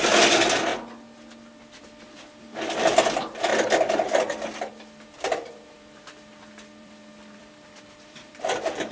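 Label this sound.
rattling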